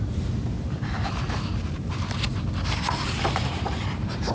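Page of a hardcover picture book being turned by hand: faint paper rustling with a few light clicks and taps in the second half.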